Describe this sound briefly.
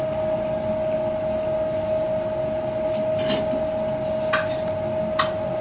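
Eating with the fingers from a plate: scattered light clicks and taps of hand and food against the plate, over a steady hum.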